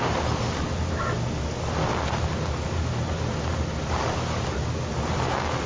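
The autofocus motor of a Nikkor Z 85mm f/1.2 S lens, very quiet, whirring faintly a few times as it drives the lens's large, heavy glass elements through focus. It sits over an amplified hiss of room noise.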